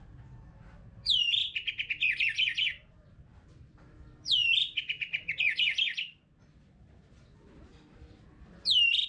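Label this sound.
thrush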